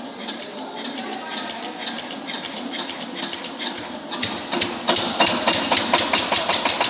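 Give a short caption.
Diesel generator engine being started with a hand crank.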